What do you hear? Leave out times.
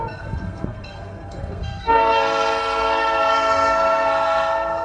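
Southern Pacific 3100 diesel locomotive's air horn sounding a chord.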